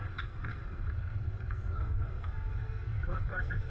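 Wind buffeting the microphone on open, choppy water: a steady, loud low rumble. A voice starts near the end.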